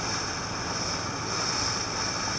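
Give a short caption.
Dive boat under way: a steady rush of wind and water with no breaks or distinct strikes.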